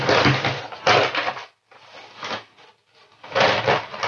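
Paper shopping bag rustling and crinkling as clothes are pulled out of it, in irregular bursts with short pauses between them.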